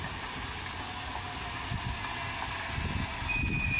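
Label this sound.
train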